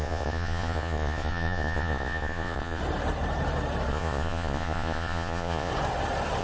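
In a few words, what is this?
truck engine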